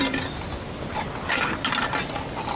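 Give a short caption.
Night ambience with a steady, high cricket chirr, and a scatter of short clicks and rattles.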